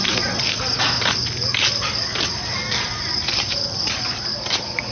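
Night insects chirring steadily in several high pitches, with a few scattered soft footsteps.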